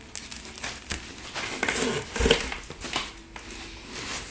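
Cardboard flaps and plastic wrapping of a monitor box rustling and crinkling as the box is opened by hand, in irregular scrapes and crackles, loudest about two and a half seconds in.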